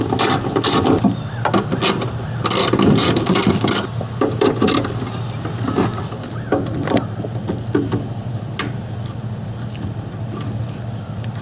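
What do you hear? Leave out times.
Hand socket ratchet clicking in short runs as the small bolts of a fuel pump assembly's retaining plate are tightened in turn, with pauses between runs.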